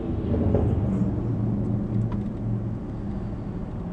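A car driving, a low steady rumble with a hum in it, with a few faint scattered sounds from the street.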